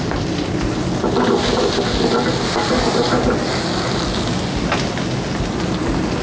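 Sliced yellow onion sizzling in smoking-hot olive oil in a skillet over a gas burner, a steady frying hiss as the onions are worked in the pan, with a few light clicks.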